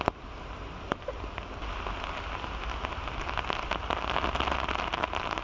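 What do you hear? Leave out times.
Heavy rain falling steadily.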